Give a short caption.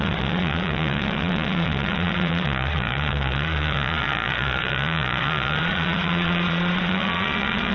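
Racing vehicle's engine heard onboard at high revs, held at a steady pitch.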